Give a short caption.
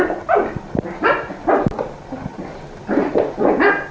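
Small dog barking in short, quick bursts while play-fighting with a cat, with a couple of sharp knocks in between.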